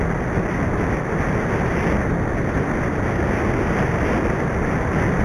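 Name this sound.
wind noise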